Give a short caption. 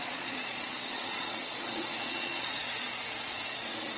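Electric angle grinder fitted with a polishing pad running steadily, its abrasive disc working along the edge of a granite countertop, with a constant high whine over the motor hum.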